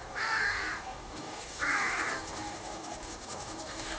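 Two faint crow caws, each about half a second long, about a second and a half apart.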